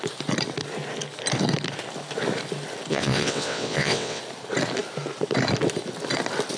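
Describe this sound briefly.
A long-handled, metal-tipped digging tool striking and scraping into root-filled soil in repeated, irregular strokes, with crunching and thuds of earth and roots being broken loose.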